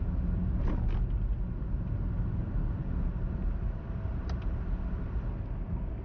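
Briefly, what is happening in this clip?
A car driving, heard from inside the cabin: a steady low engine and road rumble with tyre hiss on wet pavement.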